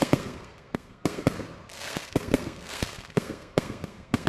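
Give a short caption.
Aerial fireworks bursting in quick succession.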